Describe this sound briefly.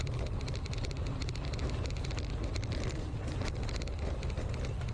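Mountain bike rolling over a rough dirt forest trail.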